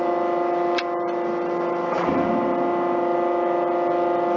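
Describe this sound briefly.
Hydraulic drive of a Boldrini 300-ton dishing press and manipulator running with a steady hum of several tones.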